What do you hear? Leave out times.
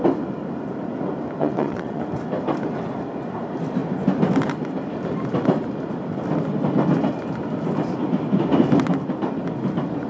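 Limited express train running, heard inside the carriage: a steady rumble.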